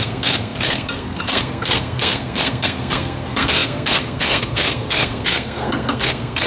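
Steel wire brush scrubbed back and forth over a red-hot forged steel horseshoe, scouring scale off the branch in short, even strokes, about three a second.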